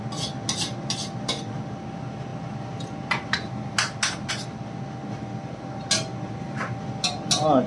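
A steel ladle stirring chicken curry in a metal karahi, clinking and scraping against the pan in irregular clusters of knocks. A faint steady whine runs underneath.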